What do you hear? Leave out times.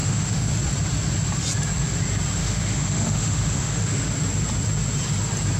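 Steady low outdoor background rumble with a thin, steady high-pitched whine above it and a couple of faint ticks.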